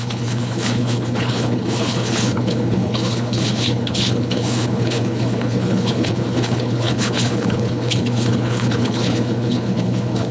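Old, fragile paper rustling and crinkling in short, irregular bursts as hands handle and press layers of papers and envelopes together in a handmade glue-book journal. A steady low hum runs underneath.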